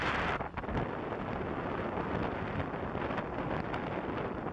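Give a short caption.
Wind rushing over the microphone of a camera riding on a moving bike.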